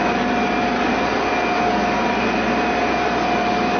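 Large electric centrifugal aeration blowers running, pumping air to a wastewater pre-aeration tank: a loud, steady rushing drone with a constant whine on top.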